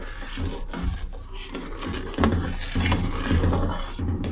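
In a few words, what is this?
spoon stirring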